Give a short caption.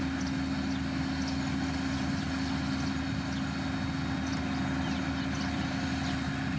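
Heavy road-building machine's diesel engine running steadily.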